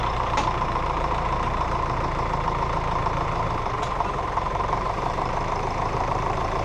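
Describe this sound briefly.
Tractor engine running steadily with a seed drill hitched behind.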